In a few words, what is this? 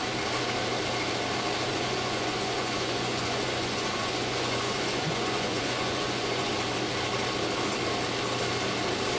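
slab saw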